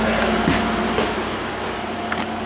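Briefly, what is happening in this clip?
Steady motor hum with a few light clicks and knocks.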